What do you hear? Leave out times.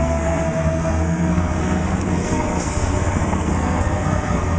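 Fire apparatus mechanical siren wailing.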